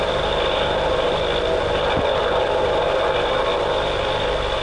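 An airplane passing overhead: a distant engine drone that swells to its loudest about halfway through and then fades, over the low steady hum of an old film soundtrack.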